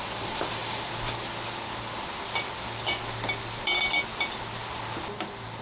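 Glass vases and jars clinking and knocking together as flower bouquets are handled and moved, a few light clinks with short ringing tones and a louder cluster of clinks a little past the middle.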